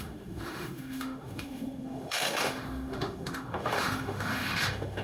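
Dishes and utensils being washed by hand in a basin: a sharp knock about halfway through, then scattered clinks and scrubbing.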